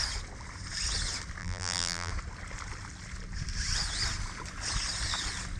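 Wind rumbling on the microphone, with water sloshing and lapping around a wading angler's legs in shallow bay water.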